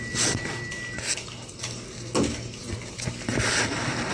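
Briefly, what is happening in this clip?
Scattered soft thumps and clicks, irregular and of varying loudness, as kittens scamper and bat a small plastic ball about on a carpeted floor, over a low steady hum.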